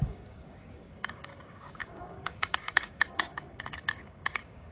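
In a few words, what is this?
spoon and bowl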